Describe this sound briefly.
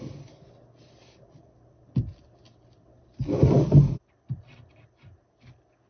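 Laminated particleboard furniture panels being handled on a floor during flat-pack assembly: scattered knocks, clacks and scrapes of board on board.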